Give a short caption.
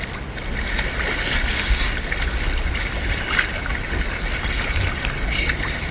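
Sea water sloshing and lapping around a waterproof action camera held at the surface in choppy water, with small splashes and a steady low rumble.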